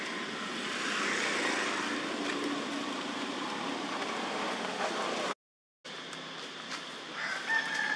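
Steady background noise, then one drawn-out, slightly falling crow of a rooster about two seconds before the end.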